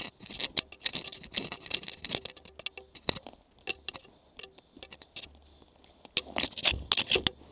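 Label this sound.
snow digging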